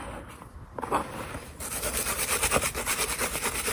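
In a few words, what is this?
wire brush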